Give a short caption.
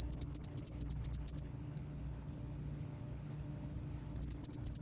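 점날개털귀뚜라미 cricket singing at 21 °C.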